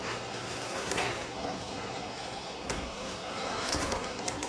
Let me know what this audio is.
Sound effects > Other mechanisms, engines, machines
garage door opening and closing exterior and interior 06262025
garage door opening and closing sounds, exterior and interior.
big, car, close, closing, door, doors, exterior, factory, foley, garage, house, household, huge, industrial, interior, machine, machinery, mech, mechanism, motor, open, opening, recordings, shut, slam, vehicle